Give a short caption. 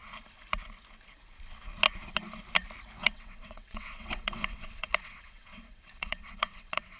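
Kayak paddling on the sea: paddle blades dipping and splashing, water sloshing against the plastic sit-on-top kayak, with frequent sharp ticks and splashes.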